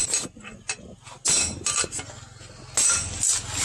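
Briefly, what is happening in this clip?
Hammer blows on a sword blade resting on a steel post anvil: irregular, sharp metallic clinks, some in quick clusters, with pauses between.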